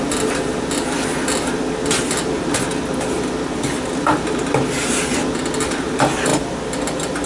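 Wooden spoon stirring thick tomato sauce in a non-stick frying pan, scraping round the pan over a steady soft hiss, with a few light knocks of the spoon against the pan in the second half.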